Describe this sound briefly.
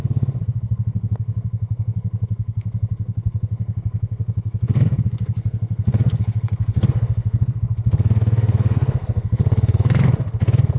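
Honda ATV engine idling steadily.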